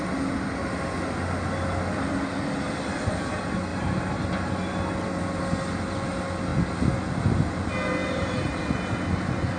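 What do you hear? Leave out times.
Komatsu PC210 hydraulic excavator working: its diesel engine runs steadily under load as the machine digs, swings and dumps soil.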